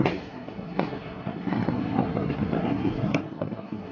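Fireworks and firecrackers going off all over a city: a continuous rattle of distant pops and bangs, with a few sharper cracks standing out, one about a quarter second in, one at about a second, and one a little over three seconds in.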